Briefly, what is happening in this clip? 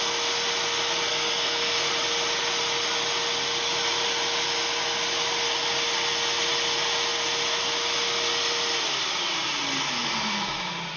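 Vacuum cleaner, drawing through a hose to a small ballast-collecting head, switched on and running steadily with a constant whine while it sucks loose model-railway ballast off the track.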